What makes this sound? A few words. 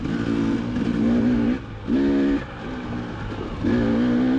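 dirt bike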